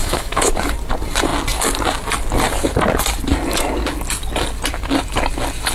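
Close-miked eating sounds: a steady run of crunchy bites, chewing and wet mouth clicks, several a second.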